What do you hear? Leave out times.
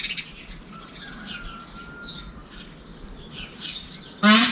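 Birds chirping and twittering in busy runs.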